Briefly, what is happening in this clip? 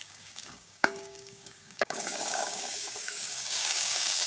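Diced carrots sizzling in hot oil in a wok while a spatula stirs them.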